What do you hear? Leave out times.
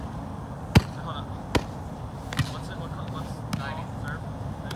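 Volleyball being played on sand: a string of sharp slaps as hands and forearms strike the ball, through several rallies.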